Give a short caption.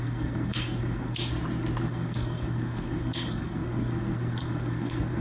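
Scattered sharp clicks and cracks of cooked seafood shells being picked apart by hand, with some eating sounds, over a steady low hum.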